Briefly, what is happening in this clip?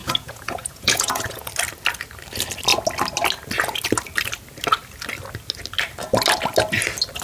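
A dog eating cereal from a bowl: irregular chewing, crunching and wet lapping, with many sharp clicks scattered throughout.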